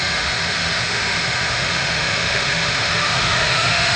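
Airbus A320's two IAE V2500 turbofan engines spooling up to takeoff thrust on the runway. Steady jet noise with a whine that slowly rises in pitch and grows slightly louder.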